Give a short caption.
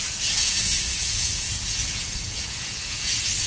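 Railroad tank cars of a freight train rolling past at steady speed: steel wheels rumbling low on the rails under a loud high hiss.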